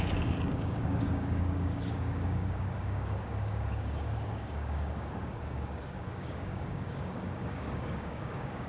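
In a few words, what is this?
traffic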